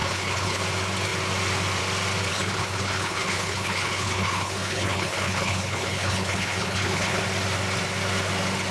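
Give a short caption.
Tractor engine running steadily under load, pulling a New Holland mower-conditioner that is cutting hay, heard from inside the tractor cab.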